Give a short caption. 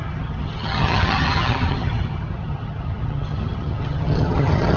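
Road traffic at an intersection.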